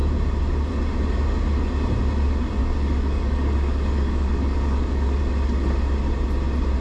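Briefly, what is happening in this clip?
Steady low rumble of a car driving at highway speed, heard from inside the cabin: tyre, road and engine noise with no breaks or changes.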